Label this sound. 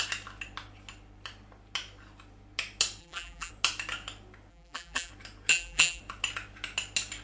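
spoon in bowl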